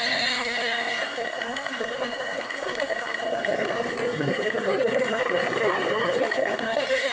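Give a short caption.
Scuba diver breathing through a regulator underwater.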